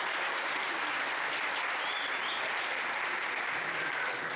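A crowd applauding steadily, easing off slightly near the end.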